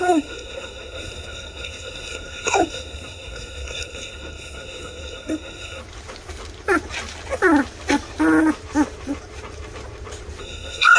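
Two-week-old golden retriever puppies whimpering and squeaking: short, high calls that fall in pitch, scattered through, with a quick run of them midway and one louder squeal near the end.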